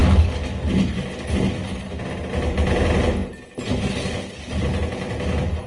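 Movie gunfight soundtrack played through a Klipsch RP-450C center-channel speaker and heard in the room: rapid gunfire, stone shattering and debris clattering down, with a brief lull about three and a half seconds in.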